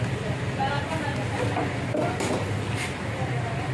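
Indistinct voices over a steady low workshop hum, with one short sharp knock about two seconds in.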